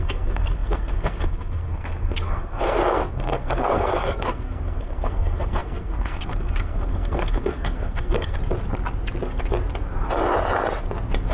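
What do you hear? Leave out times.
Close-miked eating.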